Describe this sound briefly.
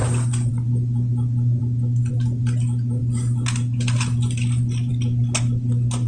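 A steady low hum with scattered, irregular faint clicks and taps.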